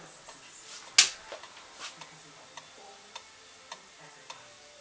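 Pendulum wall clock (a vintage West German Overocean) ticking steadily, a little under two ticks a second, with one louder click about a second in. The clock only keeps running when hung tilted to one side.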